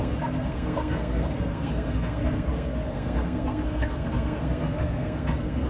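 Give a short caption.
A wooden popsicle stick stirring a borax and PVA mixture in a small glass beaker as it thickens into slime, making faint scraping and light clicks against the glass.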